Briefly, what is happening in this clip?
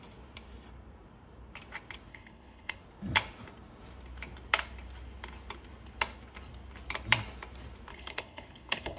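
Small metal parts clicking and knocking irregularly as they are handled and fitted into an aluminium machine housing by hand.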